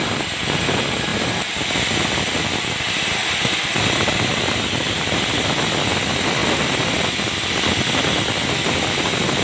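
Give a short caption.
Sawmill band saw running and ripping a balsa log lengthwise into slabs, a loud, steady mechanical noise.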